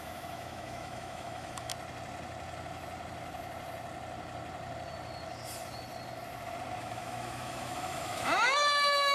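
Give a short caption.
Fire engine running steadily.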